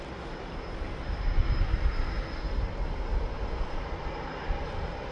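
Boeing EA-18G Growler's twin turbofan jet engines running as the jet rolls along the runway: a steady jet roar with a thin high whine, growing louder about a second in.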